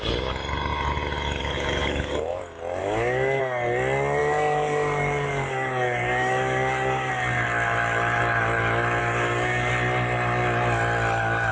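Hand-held earth auger's 49.9 cc single-cylinder two-stroke engine running at low speed, then revving up about two and a half seconds in. It settles at a high, steady speed while the auger drills into the soil, its pitch dipping and wavering slightly under the load.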